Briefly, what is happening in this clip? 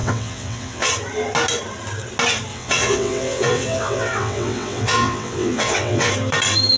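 A steel spoon scraping coriander and mint leaves off a steel plate into a kadai and stirring them in.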